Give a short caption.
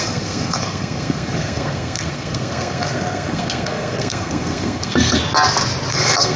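Hands mixing and kneading gram flour (besan) dough in a stainless steel bowl.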